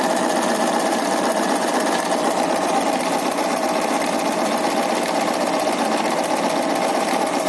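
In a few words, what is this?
sewing machine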